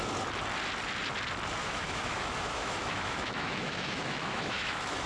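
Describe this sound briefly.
Arctic Cat ATV engine running steadily at cruising speed, with its tyres rolling over gravel.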